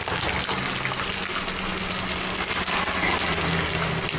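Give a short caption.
Food frying in hot oil: a steady sizzle with dense crackling pops, over a low steady hum.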